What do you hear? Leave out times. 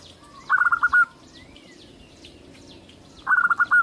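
Zebra doves (perkutut) cooing.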